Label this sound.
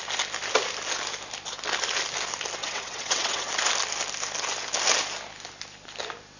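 wrapping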